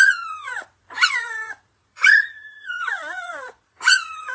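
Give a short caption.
Husky puppy howling.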